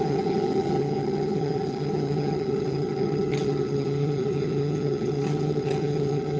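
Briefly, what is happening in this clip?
A faint, steady hum made of several steady tones held together.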